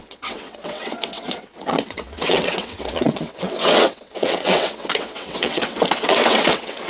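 Rustling and crinkling of a cardboard box and its packing peanuts and wrapping being pulled at and dug through, an irregular run of crackles and scrapes that grows busier about one and a half seconds in.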